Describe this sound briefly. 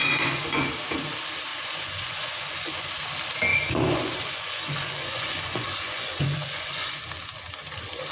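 Chicken pieces cooking in butter-garlic sauce in a nonstick pot.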